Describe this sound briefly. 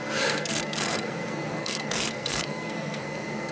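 Wire-feed welder arc crackling in short, broken bursts while mild steel box section is tack-welded.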